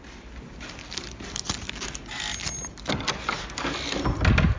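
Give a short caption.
Wooden dorm door with a lever handle and card lock being opened: the handle and latch click, the door is pushed open.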